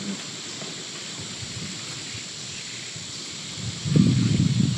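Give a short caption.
Steady high-pitched drone of insects, with soft rustling and crunching as a Sri Lankan elephant strips and chews thorny shrub branches.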